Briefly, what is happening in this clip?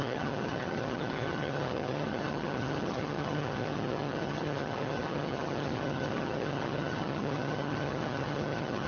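Jet airliner's turbofan engines at take-off power heard from inside the cabin during the take-off roll: a loud, steady rush with a steady whine on top.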